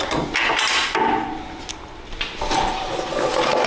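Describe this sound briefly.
Cordless impact tools running in short spurts as they back out the bolts of a mini off-road go-kart's swing arm and shock mounts, with knocks and clinks of the metal parts.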